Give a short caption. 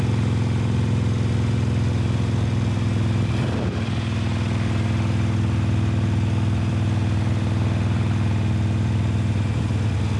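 A 2020 Harley-Davidson Forty-Eight's 1200 cc air-cooled V-twin, fitted with Khrome Werks slip-on mufflers, running steadily under way while riding.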